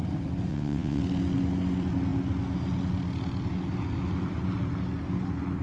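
Helicopter flying, a steady drone of rotor and engine with a constant low hum.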